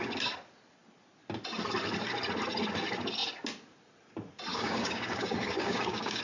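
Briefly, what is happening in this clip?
SodaStream Spirit soda maker carbonating a bottle.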